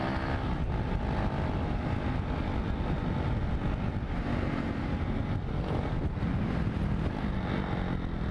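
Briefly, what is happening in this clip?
Motorcycle engine with an aftermarket USA Racing exhaust, running steadily while riding.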